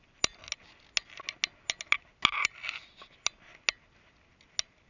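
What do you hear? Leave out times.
A landed fish thrashing on the line against the side of a fiberglass skiff: a string of sharp, irregular knocks and slaps.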